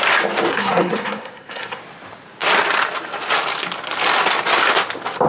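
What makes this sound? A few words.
plastic bag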